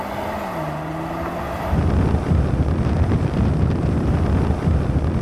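A tuned BMW 3 Series accelerating flat out off the drag-race line. The engine note dips about half a second in, then the sound gets much louder about one and a half seconds in, with wind noise on top.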